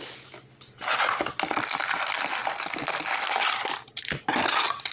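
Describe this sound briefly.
SP Authentic hockey card hobby box being opened and its foil card packs handled, crinkling in several bursts with short pauses.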